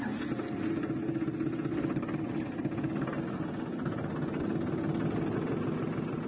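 Small battery-powered motor of a homemade toy tractor running, a rapid, steady mechanical chatter like a tiny engine idling.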